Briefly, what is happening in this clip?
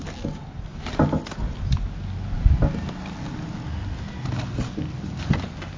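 Packaging being handled: a clear plastic display case and cardboard box are moved and set down, giving scattered taps, knocks and rubbing sounds.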